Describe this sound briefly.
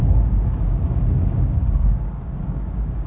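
Road and engine noise of a moving car heard inside its cabin.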